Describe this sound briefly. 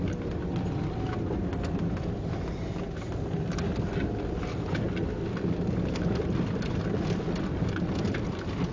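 Car driving fast on a dirt and gravel trail, heard from inside the cabin: a steady low rumble of engine and tyres with a constant patter of gravel and grit striking the body.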